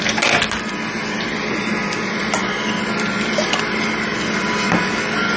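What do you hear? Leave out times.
Frothed milk poured from an electric milk frother jug into a glass of coffee, with a few light clicks and knocks of the jug and glass being handled, over a steady low hum.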